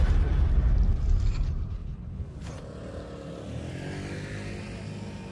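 A loud, deep bass logo sting, which cuts off about two seconds in. It gives way to the open-air sound of a street parade over a steady low engine hum.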